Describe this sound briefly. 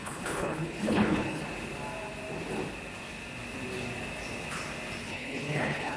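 Men's voices talking among table tennis tables, with a few short sharp clicks of table tennis balls being hit or bouncing.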